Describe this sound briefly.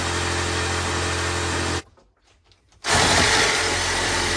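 Evolution R150RCP-Li 18V cordless reciprocating saw cutting into a hardwood pallet joint to sever the nails.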